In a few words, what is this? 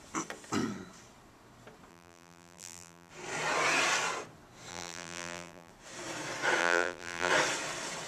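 transducer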